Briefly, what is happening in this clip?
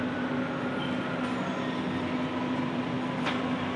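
A machine running steadily, with a constant low hum over a noisy rumble.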